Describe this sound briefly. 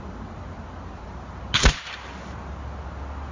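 A single sharp crack from a shot of a .30-calibre Rapid Air Weapons air rifle, with a smaller click just before it and a short hiss trailing after. Wind rumbles on the microphone throughout.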